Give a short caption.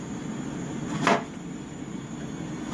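Kitchen knife slicing through a peeled banana and knocking on a plastic cutting board.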